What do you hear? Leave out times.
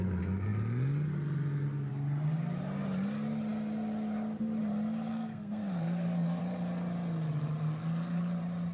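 Off-road 4x4 engines revving hard while driving through deep mud, the engine pitch rising and falling with the throttle.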